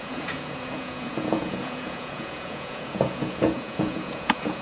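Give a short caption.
Homemade 3D printer at work: its stepper motors hum in short tones that change pitch as the print head moves.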